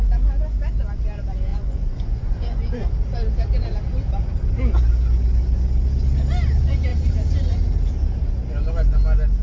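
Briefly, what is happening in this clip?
Steady low rumble of a moving bus, engine and road noise heard from inside the passenger cabin, with passengers chatting and laughing over it.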